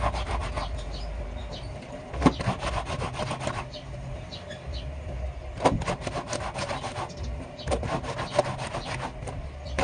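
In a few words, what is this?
scrubbing brush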